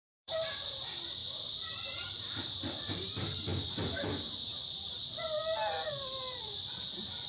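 Steady high-pitched chirring of insects, with a short whining call that falls in pitch about five and a half seconds in.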